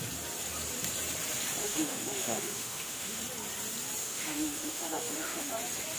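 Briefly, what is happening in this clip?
Gas stove burner hissing steadily under a pot of water that is heating but not yet boiling, with faint voices in the background.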